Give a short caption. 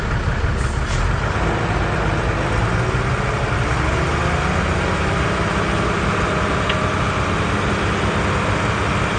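Heavy diesel engine of earthmoving machinery running loud.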